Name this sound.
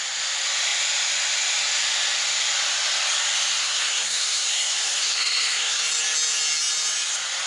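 angle grinder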